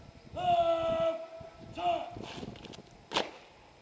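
Shouted, drawn-out drill words of command to a parade of RAF personnel, each call held long on one pitch. A single sharp crack comes near the end.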